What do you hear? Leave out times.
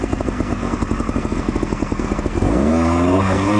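Trials motorcycle engine at low revs, blipped again and again in short bursts of throttle while picking through a tight obstacle section.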